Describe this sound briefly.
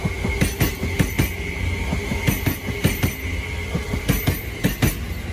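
JR East E261 series Saphir Odoriko limited express passing through a station without stopping. A rumble builds as it nears.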